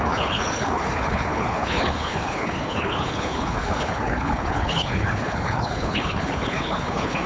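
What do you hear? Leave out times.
Small birds chirping in short scattered calls over a steady background hum.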